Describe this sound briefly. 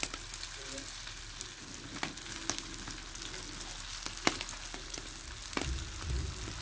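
Red mullet sizzling in their juices in a metal tray on a charcoal grill.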